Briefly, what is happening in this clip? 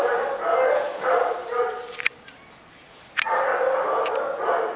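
Several dogs barking and yipping over and over in a shelter kennel.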